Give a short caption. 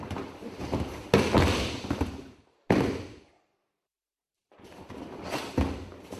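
A body is thrown onto a tatami mat, with bare feet sliding and clothing rustling, and loud thuds as the partner lands.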